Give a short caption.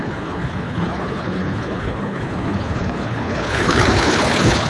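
Steady hum of city traffic.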